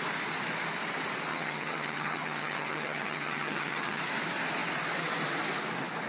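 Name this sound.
flowing slurry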